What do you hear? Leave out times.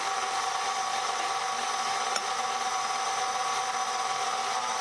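Electric stand mixer running steadily at a constant speed, its motor and gears giving a steady whine as the dough hook turns flour and water into dough.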